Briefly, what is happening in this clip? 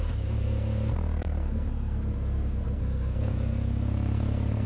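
BMW R1200GS Adventure's flat-twin engine running while the motorcycle is ridden along a gravel road.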